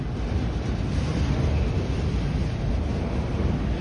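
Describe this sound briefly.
Freight train's autorack cars rolling slowly past, a steady rumble of steel wheels on the rails.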